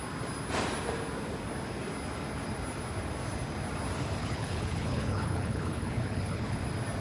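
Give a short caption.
Steady hum of an underground metro station platform, mostly ventilation and machinery, with a faint high whine and a low murmur of voices.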